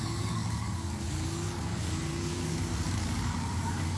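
Demolition derby cars' engines running and revving, a loud steady rumble with revs rising and falling.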